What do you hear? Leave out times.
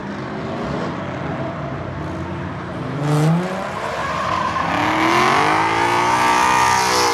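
Straight-piped Pontiac G8 GT V8 revving and accelerating through gears, its pitch climbing and dropping again and again.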